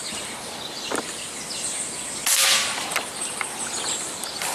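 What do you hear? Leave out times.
Hatsan PCP air rifle shots.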